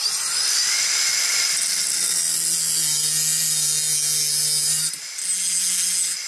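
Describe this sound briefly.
Angle grinder with a thin cutting disc cutting through the protruding end of a steel bolt.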